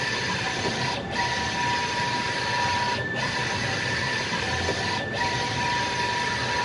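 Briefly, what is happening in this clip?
Wide-format inkjet printer printing sticker vinyl: a steady mechanical whir as the print-head carriage shuttles across the media.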